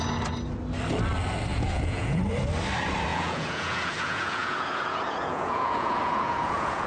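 Car engine revving and tyres skidding and squealing, with a sustained tyre squeal about five and a half seconds in.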